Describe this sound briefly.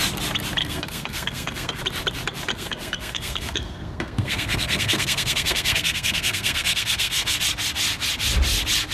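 Stiff detailing brush scrubbing cleaner into a car's door trim and door panel: quick back-and-forth strokes, stopping briefly a few times.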